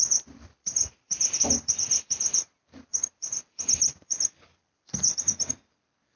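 A cat toy being batted about by a kitten, giving many short, high-pitched rattling bursts at irregular intervals, with soft thumps and scuffs on the carpet.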